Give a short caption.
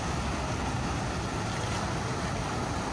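Steady rush of water pouring from the water-slide exits over rocks and into the splash pool.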